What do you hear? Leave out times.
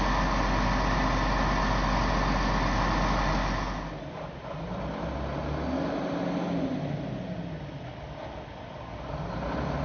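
Diamond T 980 tank transporter's Hercules six-cylinder diesel engine idling steadily.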